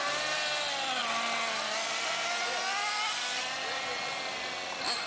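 Radio-controlled model race cars' small engines buzzing at high pitch, several at once, the pitch rising and falling as the throttle is opened and closed. A short knock about four and a half seconds in.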